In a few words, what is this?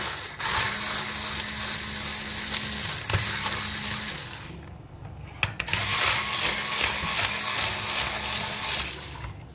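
electric screwdriver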